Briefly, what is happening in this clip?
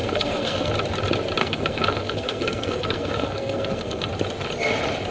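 Covered shopping-street ambience heard while walking: a fast, steady rattling tick close to the microphone over a faint low hum.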